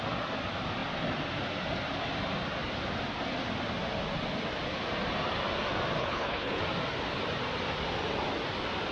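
Waterfall rushing in a steady roar of falling water, swelling a little about halfway through as the falls come nearer.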